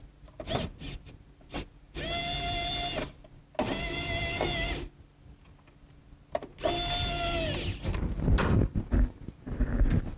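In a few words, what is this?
electric screwdriver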